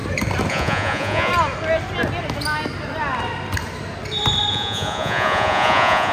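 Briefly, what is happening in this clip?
Basketball dribbling on a hardwood gym floor with many short sneaker squeaks, over shouts from players and spectators, all echoing in a large hall.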